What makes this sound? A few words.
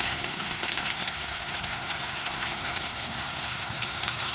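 frying onions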